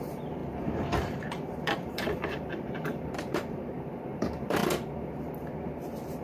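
Close handling of paper and small objects on a desk: a run of light taps, clicks and rustles, with a louder, longer rustle about five seconds in.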